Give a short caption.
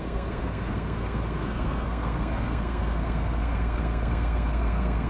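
A 2005 ComfortStar central air conditioner's outdoor condensing unit running just after startup: a steady low hum with fan noise over it.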